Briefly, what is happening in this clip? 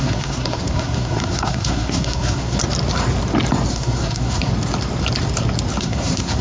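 Maltese mother dog licking and nibbling a newborn puppy: faint, scattered wet licking and chewing clicks as she cleans it after birth.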